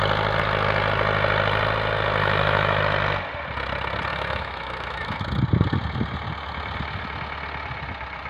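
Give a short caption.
Farm tractor's diesel engine running while it tows a trailer down a slope.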